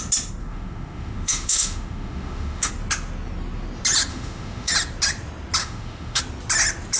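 A run of short, high-pitched animal squeaks at uneven intervals, some coming in quick pairs.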